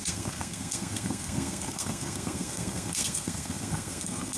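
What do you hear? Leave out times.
Wood fire crackling: a soft, steady low rumble with a handful of scattered sharp pops.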